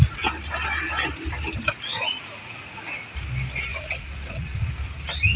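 Goats feeding on leafy forage: faint crunching, chewing and rustling of leaves as they pull at the pile, with scattered small crackles and a few soft knocks. Two short, high falling chirps sound, one near the middle and one near the end.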